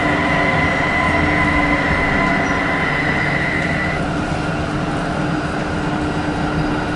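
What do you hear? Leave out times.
Rhein-Neckar-Verkehr M8C-NF tram running between stops, heard from on board: a steady rumble of wheels and drive.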